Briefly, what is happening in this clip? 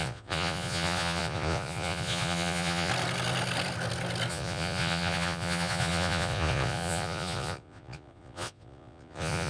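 Scroll saw running, its blade going up and down through a taped stack of mahogany, black limba and ash. A steady hum with a rasping cutting noise over it, which cuts out abruptly for a moment several times.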